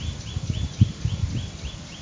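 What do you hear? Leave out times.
Wind gusting across the microphone in uneven low buffets as it sweeps over a rice paddy.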